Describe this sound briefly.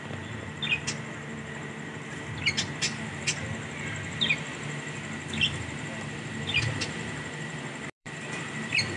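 Budgerigars chirping.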